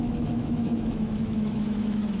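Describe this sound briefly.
Quadcopter drone's motors and propellers humming steadily, heard from its onboard camera along with wind rush.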